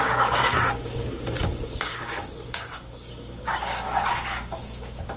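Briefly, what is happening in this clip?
Metal spoon stirring and scraping minced liver in a non-stick frying pan, with a few sharp clicks of the spoon against the pan. The liver is cooking in its own juices over low heat, with no water added.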